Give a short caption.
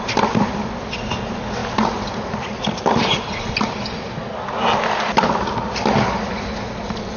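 Tennis ball being hit back and forth with rackets in a long baseline rally on a hard court.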